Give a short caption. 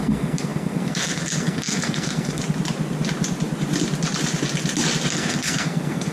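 Clear plastic wrapping bag crinkling and crackling as it is torn open and pulled back by hand, with scattered sharp clicks.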